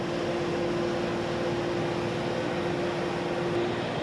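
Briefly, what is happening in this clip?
Heavy diesel construction machinery running.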